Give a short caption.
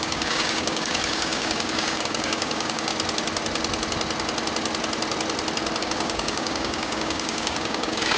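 A motor running steadily nearby, a fast even mechanical rattle with a faint steady hum beneath it.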